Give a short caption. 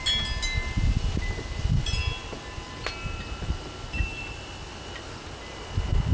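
Wind chimes ringing irregularly: clusters of struck metal tones at several pitches, each ringing on, with quieter stretches between. A low rumble rises and falls underneath.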